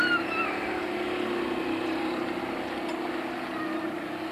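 Small motors of several bumper boats running together, a steady droning hum. Near the start there is a brief high wavering squeal over it.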